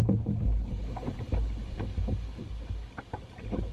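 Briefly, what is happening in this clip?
Shallow river water rushing over rocks around a canoe being poled, with scattered knocks from the pole striking the stony riverbed and the hull.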